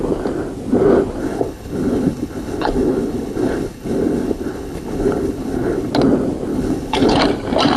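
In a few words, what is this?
footsteps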